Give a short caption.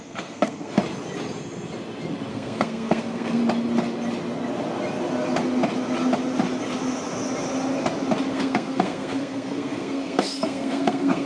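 JR 185 series electric multiple unit pulling out and passing close by. Its low motor hum rises slowly in pitch as it picks up speed, over the clicking of wheels on rail joints.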